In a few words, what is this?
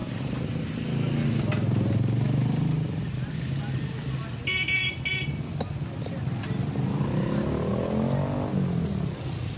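motorcycle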